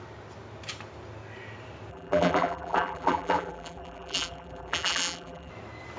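Clattering of a black metal oven roasting tray being set down and shifted on the kitchen counter: a single click about half a second in, then a series of sharp knocks and rattles from about two to five seconds in.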